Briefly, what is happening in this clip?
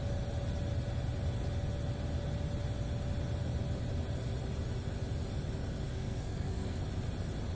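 Scania L94IB bus's DC9 five-cylinder diesel and ZF Ecomat 5HP600 automatic gearbox heard from inside the cabin while driving: a heavy, steady rumble with a faint whine that rises and falls in pitch.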